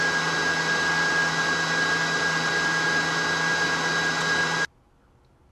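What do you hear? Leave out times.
KitchenAid Professional stand mixer running on high, its wire whisk beating egg whites into meringue: a steady motor whine with several fixed tones.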